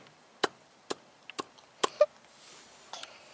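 A large hand oil syringe being pressed into a Ural motorcycle's gearbox filler to inject transmission oil, giving about ten irregular sharp clicks and knocks, the loudest two about halfway through.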